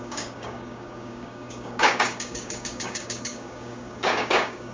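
Gas stove's electric igniter clicking rapidly, about seven clicks a second for a second and a half, lighting the burner under a saucepan of potatoes. Two short, louder rasping sounds follow near the end.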